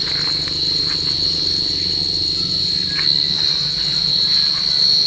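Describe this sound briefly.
Night insects, such as crickets, calling in a steady high-pitched drone, with scattered faint ticks and a few short chirps.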